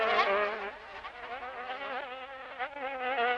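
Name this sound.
buzzing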